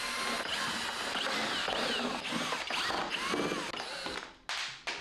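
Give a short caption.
SKIL cordless drill-driver backing screws out of a TV's plastic back cover, its motor whining up and down in pitch as the trigger is squeezed and eased off.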